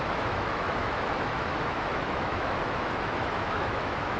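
Steady rushing outdoor noise at an even level, with no calls, knocks or other distinct events.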